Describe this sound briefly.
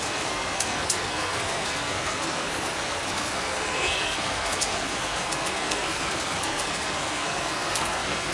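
Steady rain falling on roofs and a flooded street, an even hiss with occasional sharp drop ticks close by.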